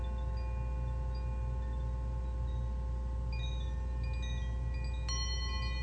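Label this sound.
chimes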